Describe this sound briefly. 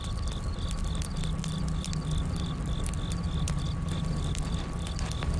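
Wood campfire crackling with scattered sharp pops over a low rumble, while crickets chirp in an even, repeating rhythm.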